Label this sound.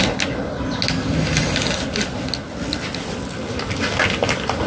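clicks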